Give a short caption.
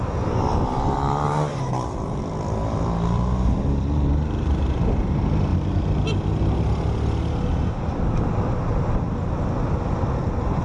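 Honda motorcycle engine running while riding through town streets, its pitch rising and falling as it accelerates and shifts gears. The engine has just been overhauled and the owner calls it as good as new.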